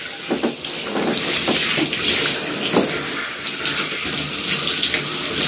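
Water running from a tap and splashing as solid shampoo is rinsed out of hair, a steady hiss with a few brief splashes.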